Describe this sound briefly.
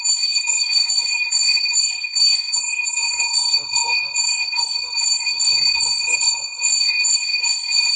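A small metal handbell rung steadily and rapidly.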